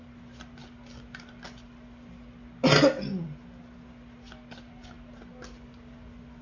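A woman coughs once, a short harsh burst about two and a half seconds in.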